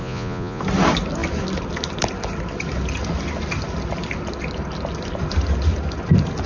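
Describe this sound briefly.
Several black Shiba Inu puppies lapping thin milky weaning food from a plate: irregular wet lapping and slurping clicks.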